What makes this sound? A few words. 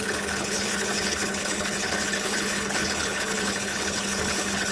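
drill press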